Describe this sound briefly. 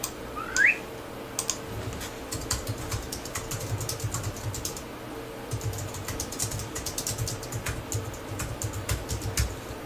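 Typing on a computer keyboard.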